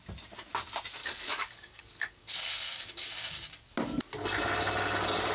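Bench drill press starting a little over three and a half seconds in and then running steadily while a countersink bit cuts into a steel plate. Before it come light handling clicks, a brief hiss and a sharp knock.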